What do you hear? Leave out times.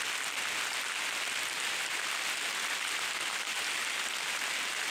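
Steady rain falling on the leaves of an oak forest, a constant hiss with scattered louder drops ticking.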